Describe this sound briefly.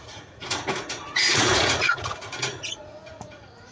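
Caged lovebirds.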